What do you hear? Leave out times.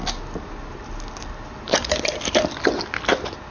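Yellow Labrador retriever chewing soft food taken from a fork.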